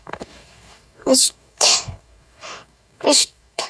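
A person's voice making several short, breathy vocal bursts, sneeze-like exclamations, with brief quiet gaps between them.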